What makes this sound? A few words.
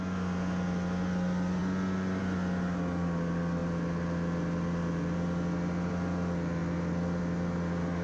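snowmobile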